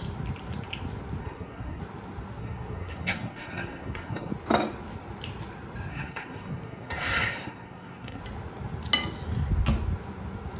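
Metal spoon scraping and clinking against a plate as curry is scraped from one plate onto another, in scattered short clicks and scrapes.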